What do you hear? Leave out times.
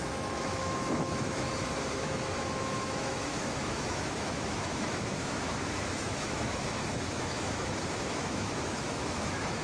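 Steady rush of river water pouring through the open barrage gates below, mixed with the noise of a passenger train running across the bridge.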